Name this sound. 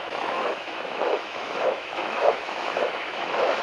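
footsteps in snow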